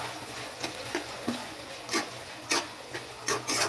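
Sliced onions sizzling in hot oil in a karahi as a metal spatula stirs them, knocking and scraping against the pan in irregular sharp clicks.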